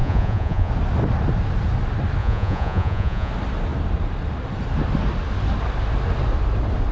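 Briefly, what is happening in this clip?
Steady low wind rumble buffeting the microphone over the road noise of a moving car.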